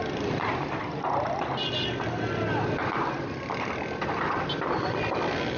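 Several people's voices talking and calling out over a steady street background, with a short high tone about two seconds in.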